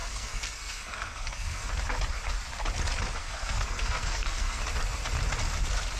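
Mountain bike rattling and clattering over a rough, muddy trail, with many quick knocks from the bike over the bumps and tyre noise, and a low rumble of wind on the helmet-camera microphone.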